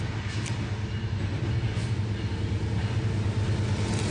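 A train hauled by diesel locomotives goes by: a steady low engine drone, growing slightly louder, with a few sharp clicks.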